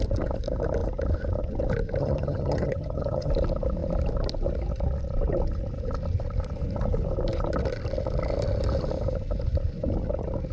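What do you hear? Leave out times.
Underwater noise of a scuba diver swimming through a silted cave sump: a continuous rumble of regulator bubbles and water movement, with many scrapes and knocks of gear and camera against rock.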